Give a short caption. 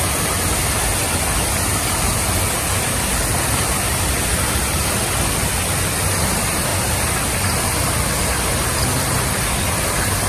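Steady splashing of fountain jets falling back into a pond, over a low rumble.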